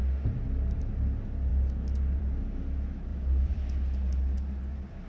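A low, steady rumble, with a few faint high ticks over it.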